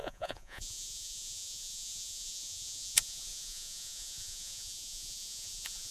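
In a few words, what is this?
insects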